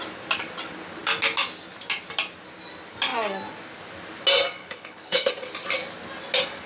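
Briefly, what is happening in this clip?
Boondi batter frying in hot oil in a steel pan, a steady sizzle, with repeated sharp metal clicks as a steel spoon and cup knock against the perforated boondi ladle and the pan.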